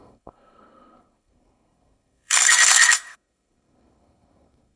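Camera shutter going off once as a photo is taken: a loud, sharp burst lasting under a second, about two and a half seconds in.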